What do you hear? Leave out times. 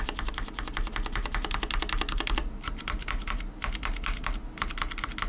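The long stabilized keys (Backspace, Enter, Shift) of a mechanical keyboard with Gateron Black linear switches in a full-acrylic case, pressed over and over in quick succession: a dense run of clacks with a few short pauses. The reviewer finds the stabilizers almost free of wire rattle and spring ping.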